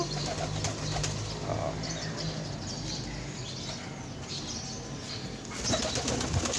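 Pigeon-type birds, a male merpater (pigeon × spotted dove hybrid) with a spotted dove hen, cooing as the male courts and drives the hen. Near the end comes a short burst of loud wing flapping.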